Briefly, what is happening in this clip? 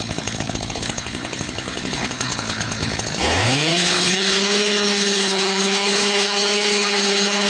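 Husqvarna two-stroke chainsaw cutting through a felled pine trunk.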